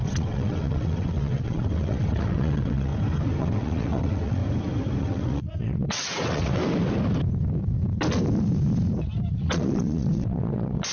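Steady loud rushing noise, then after a cut a truck-mounted multiple rocket launcher firing rockets one after another from about five and a half seconds in: about four launch blasts, each lasting around a second.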